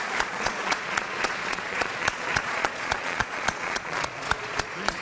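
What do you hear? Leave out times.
Audience applauding.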